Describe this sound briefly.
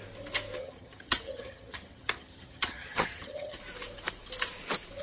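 Irregular sharp clicks and taps of a screwdriver working the screws of a plastic terminal block on a flour mill's control circuit board, over a steady low hum.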